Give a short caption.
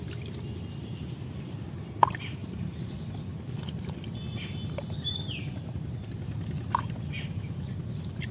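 Hands sloshing and groping through shallow muddy water in a small dug hole, with a few short splashes.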